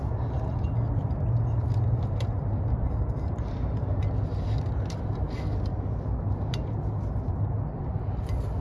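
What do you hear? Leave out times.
Light scrapes and small clicks of hands handling electrical wire and tape at a metal outlet box.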